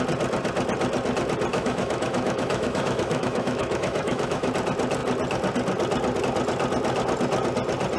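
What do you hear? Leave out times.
Brother Innov-is F480 embroidery machine stitching a light-density design, the needle running in a fast, steady rhythm.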